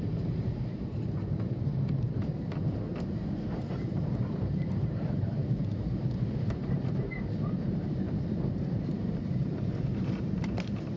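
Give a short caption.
Great Orme Tramway's cable-hauled tram running along its track.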